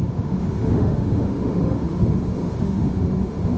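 Heavy rainstorm heard as a continuous low rumble of wind and rain, with thunder.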